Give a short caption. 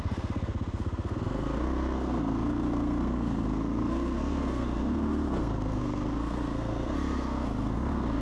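A motor vehicle's engine running continuously, its pitch rising and falling as the speed changes.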